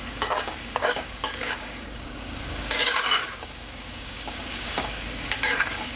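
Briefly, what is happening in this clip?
Chicken pieces sizzling as they fry in a stainless steel pan.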